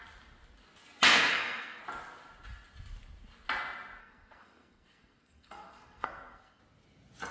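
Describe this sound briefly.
Sharp single knocks on wooden skirting boards as they are fitted along the base of a wall, each ringing briefly.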